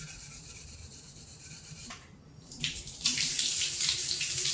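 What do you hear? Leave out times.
Sandpaper on a plastic block rubbing over car body filler on a plastic trim piece, a steady rasping in stretches with short pauses.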